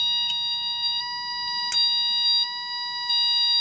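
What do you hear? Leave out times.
A steady high-pitched electric warning buzzer on the Case 1835B skid steer sounds with the ignition switched on. Over it come irregular sharp clicks as the distributor points are snapped open and shut by hand to test for spark. The spark is still not consistent.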